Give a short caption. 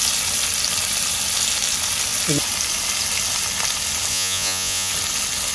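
Tiger prawns frying in hot oil in a pan.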